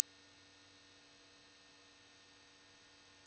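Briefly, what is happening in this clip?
A steady, continuous pure sine-wave test tone at 7968 Hz, a single high-pitched whistle-like note held at constant level, used for checking speakers and headphones.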